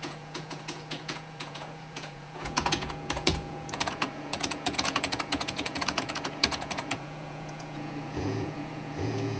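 Typing on a computer keyboard, a run of quick key clicks for about seven seconds over a steady low hum. Near the end a mobile phone buzzes twice on vibrate against a wooden desk, signalling an incoming call.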